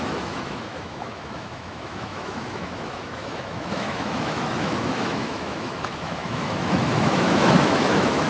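Ocean surf washing on a beach, with wind, as a steady hiss that swells louder with a breaking wave about seven and a half seconds in.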